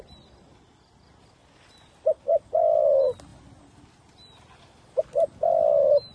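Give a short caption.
Doves cooing over and over in phrases of a few short coos and a longer one.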